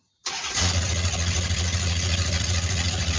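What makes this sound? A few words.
truck engine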